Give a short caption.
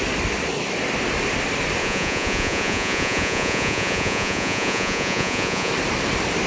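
Fast floodwater of a mountain stream swollen by typhoon rain, rushing steadily.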